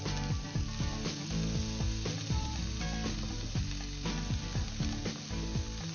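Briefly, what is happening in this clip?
Diced onions sizzling in an oiled non-stick frying pan while a wooden spatula stirs and scrapes them across the pan, being sautéed until browned.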